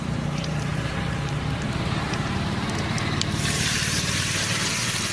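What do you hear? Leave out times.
A tempering of curry leaves, dried red chillies, mustard seeds and dal frying in hot oil.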